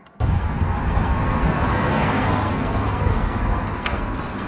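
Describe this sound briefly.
Hands working a FiberFix emergency cord spoke into a bicycle's rear wheel: light rubbing and a few small metallic clicks.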